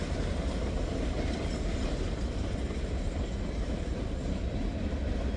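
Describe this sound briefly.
Freight train cars (tank cars, boxcars and covered hoppers) rolling past: a steady rumble of steel wheels on rail with the rhythmic clickety-clack of the wheel trucks.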